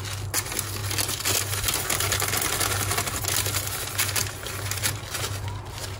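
Plastic bag of grated Parmesan crinkling and rustling in the hand as it is shaken to sprinkle the cheese, with irregular crackles that thin out near the end. A faint steady low hum underneath.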